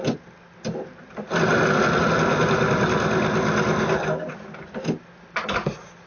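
Electric sewing machine stitching a patchwork seam: a few short starts, then a steady run of stitching for about three seconds that slows to a stop. A few sharp clicks follow near the end as the piece is pulled free.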